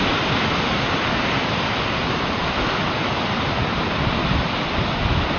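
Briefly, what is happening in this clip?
Sea surf washing steadily, with wind rumbling on the microphone.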